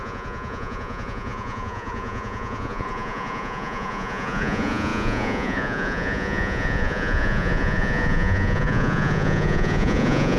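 Harley-Davidson Pan America 1250's V-twin engine idling steadily, then pulling away about four and a half seconds in, its pitch rising as it accelerates and growing louder toward the end.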